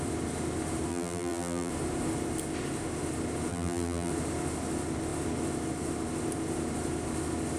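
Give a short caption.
Steady machine hum with an even hiss, unchanging in level and pitch.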